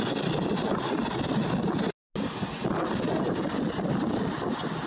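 Steady rushing noise of a Boeing 737-800's CFM56-7B jet engines at taxi power, mixed with wind on the microphone. The sound drops out briefly about two seconds in, then resumes.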